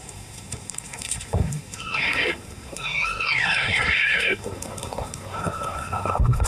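Two high, descending elk mews: a short one about two seconds in, then a longer one that lifts briefly before sliding down. Low thumps about one and a half seconds in and again near the end, the loudest of them about six and a half seconds in.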